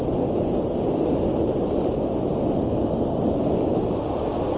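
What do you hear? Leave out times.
Airflow rushing over the microphone of a camera mounted on a hang glider's wing in flight: steady, loud wind noise.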